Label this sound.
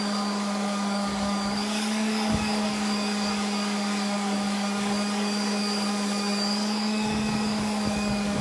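sander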